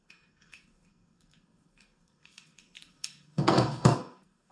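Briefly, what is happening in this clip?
Hand tools and small parts being handled on a work table: scattered light clicks and taps.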